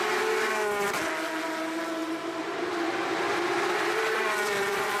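Race car engines at high revs as cars pass along the track. The engine note rises and then drops sharply as a car goes by, about a second in and again near the end.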